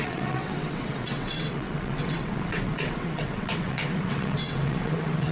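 An egg tapped against the rim of a stainless steel bowl to crack it: a series of sharp taps, two of them ringing on as a metallic clink, about a second in and near the end.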